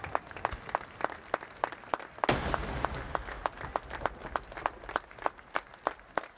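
Crowd applauding, with sharp separate claps several times a second. About two seconds in comes one loud firework bang with a rumbling tail.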